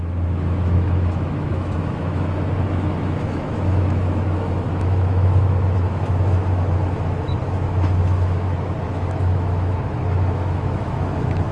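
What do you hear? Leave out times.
Twin Scania diesel engines of a coast guard patrol boat running steadily under way: a deep, even drone over a rush of water and wind.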